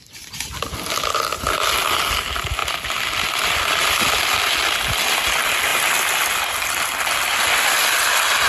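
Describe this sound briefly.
Water poured from a plastic bottle into a metal camping pot, in two long pours.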